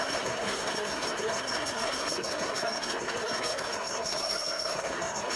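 Engine of a rail motorcar running steadily as it rolls along the track, with short high squeaks coming and going.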